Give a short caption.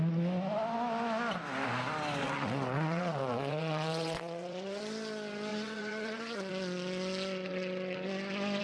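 Rally cars at full stage speed passing one after another, their engines revving hard and dropping back as they shift gear and lift for corners, the pitch rising and falling again and again.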